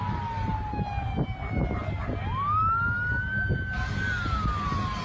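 An emergency vehicle's siren wailing in slow sweeps. Its pitch falls, climbs quickly about two seconds in, holds high for a moment, then slowly falls again. Underneath is a steady low rumble with a few short knocks.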